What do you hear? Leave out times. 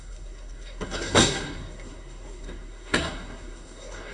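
Mice clambering on a homemade trap of beer cans threaded on a wire rod over a glass tank.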